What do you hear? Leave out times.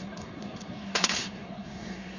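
Steady low hum of the motorhome's heater.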